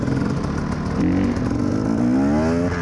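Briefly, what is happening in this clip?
Enduro dirt bike engine heard close up from on the bike, revving up and down without a break.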